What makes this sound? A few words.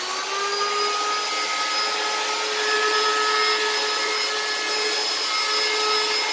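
router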